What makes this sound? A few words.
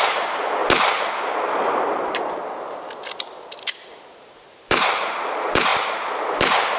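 pistol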